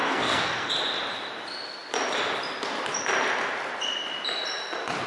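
Futsal ball kicked and bouncing on a wooden gym floor: three sharp thuds with a hall echo. Between them come many short, high-pitched squeaks of sports shoes on the parquet.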